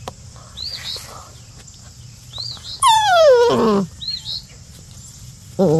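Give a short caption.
Young puppies play-wrestling, giving many short high whines and yips.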